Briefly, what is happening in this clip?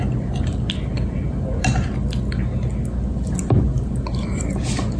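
A person quietly chewing a soft, mashed breakfast taken from a spoon, with a few sharp little clicks.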